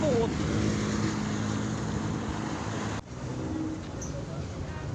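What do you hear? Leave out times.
Motorcycle engine running steadily while riding through city traffic, with road noise.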